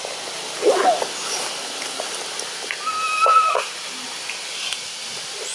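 A few short animal calls: a brief rising-and-falling call about a second in, then a thin, steady high call lasting nearly a second around the middle.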